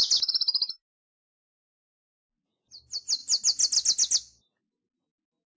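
Wilson's Warbler singing: two quick phrases, each a rapid series of high chips. The first phrase ends about a second in; the second runs from about three to four and a half seconds in.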